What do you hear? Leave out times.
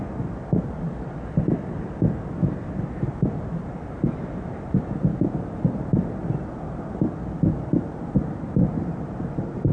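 Aerial fireworks booming.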